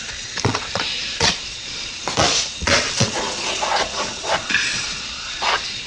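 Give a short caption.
A cooking spoon knocking and scraping against a skillet in irregular clicks and taps while shredded chicken is stirred into a thick, creamy sauce.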